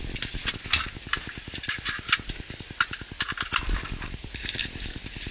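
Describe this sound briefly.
Seat-belt buckles and metal latch plates clicking and knocking as they are handled, over faint rustling of belt webbing and seat upholstery.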